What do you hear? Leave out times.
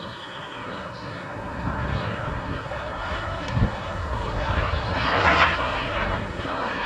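Turbine-powered Yak-130 giant-scale RC model jet flying past overhead.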